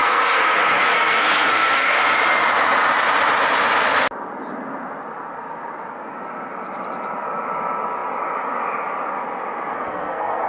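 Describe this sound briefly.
Jet airliners landing.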